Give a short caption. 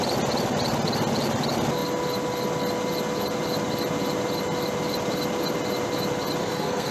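Steady helicopter engine and rotor noise with a fast, even pulsing.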